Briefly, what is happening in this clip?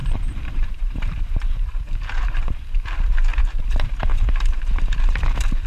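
Radon Slide 150 full-suspension mountain bike riding fast down a rough dirt trail: constant rattling and knocking of the bike and tyres over roots and stones, over a steady low rumble of wind on the microphone.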